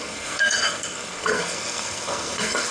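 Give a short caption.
Raw chicken pieces sizzling and frying in hot oil and masala in a metal pot, stirred with a wooden spatula.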